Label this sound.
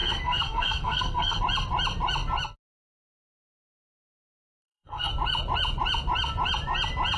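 gull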